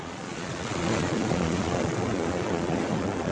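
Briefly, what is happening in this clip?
Small sea waves breaking and washing over a shallow rocky shore.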